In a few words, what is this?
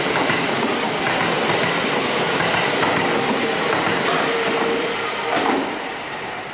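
train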